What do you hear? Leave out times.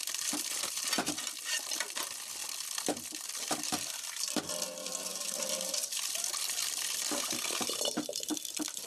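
Water running from an outdoor standpipe tap and splashing onto steel plates and into a wok as they are rinsed, with frequent clinks and knocks of the metal dishes being handled.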